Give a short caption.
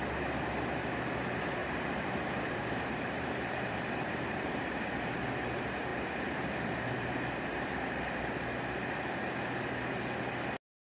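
JR Shikoku diesel railcar train pulling out of the platform and accelerating past.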